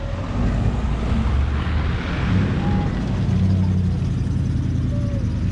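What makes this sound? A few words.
car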